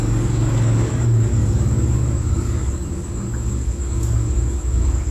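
A steady low hum, swelling and easing slightly in strength, with a thin high whine above it.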